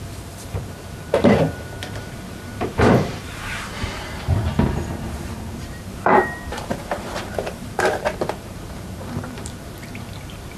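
Kitchen handling sounds: a few separate sharp knocks and clacks of a carton and glass being picked up and set down on the counter. The loudest comes about six seconds in, with a quick cluster of smaller clicks soon after.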